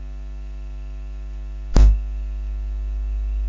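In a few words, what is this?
electrical hum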